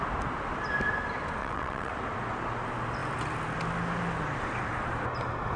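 Steady outdoor traffic noise, with a low hum swelling in the middle and a few faint, short, high chirps from a small bird.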